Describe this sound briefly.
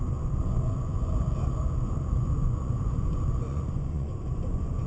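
A BMW 528i's M52B28 2.8-litre straight-six, heard from inside the cabin under hard track driving, with road and tyre rumble.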